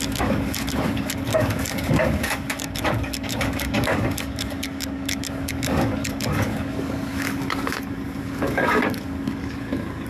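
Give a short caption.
Flatbed tow truck's winch running with a steady hum as it drags a car with collapsed hydraulic rear suspension up the ramp, the wheel riding over wooden blocks. Scattered knocks and creaks go with it.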